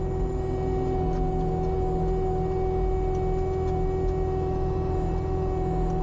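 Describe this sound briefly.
Caterpillar skid steer's diesel engine running at full throttle, heard from inside the cab, with a steady whine on top, while the machine drives and pushes its grader blade.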